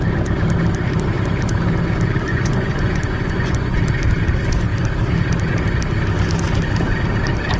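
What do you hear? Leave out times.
Boat motor running steadily in forward gear at trolling speed, with light ticking over it.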